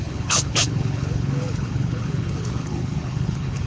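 Steady low background rumble, with two short, sharp crackling sounds about a quarter of a second apart.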